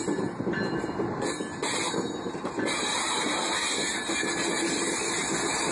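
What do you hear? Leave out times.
GE ES44AC diesel-electric locomotive rolling past at close range, its diesel engine running.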